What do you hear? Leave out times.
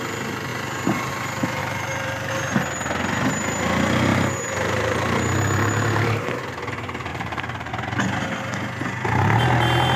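Mahindra Arjun tractor's diesel engine working hard under a heavy load, pulling two loaded sugarcane trailers hard enough to lift its front wheels.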